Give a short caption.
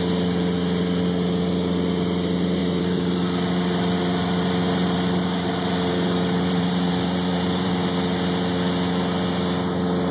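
Cessna 172's piston engine and propeller droning steadily in flight, heard from inside the cabin.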